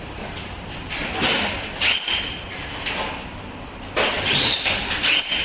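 Paperboard mask boxes being handled: lids flipped open and boxes slid and lifted against each other in several scraping, rustling bursts, some with a thin high squeak of board rubbing on board.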